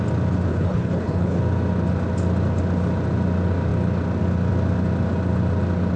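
Steady low hum of a hall's sound system, with a few faint, scattered clicks of laptop keys being typed.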